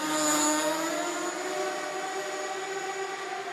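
Kyosho Fazer FXX radio-controlled car's engine revving up, rising in pitch to its loudest about half a second in, then running at a steady high pitch, in a concrete underground car park.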